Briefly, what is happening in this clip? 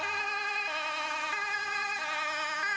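Fire engine's two-tone siren alternating steadily between a high and a low note, growing louder as the truck approaches, with its engine faintly audible underneath.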